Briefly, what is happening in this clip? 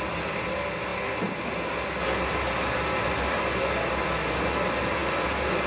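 Motor-driven clay mixer running steadily, its paddle churning wet clay inside the metal drum with a continuous mechanical hum and grind.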